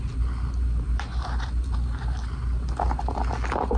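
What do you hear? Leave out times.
Powdery ice being bitten and chewed.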